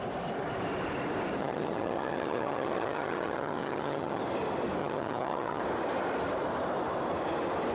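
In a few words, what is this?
freight train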